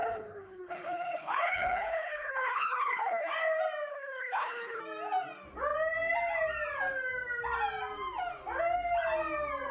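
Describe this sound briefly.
A brown poodle and a yellow Labrador howling together with a man howling along.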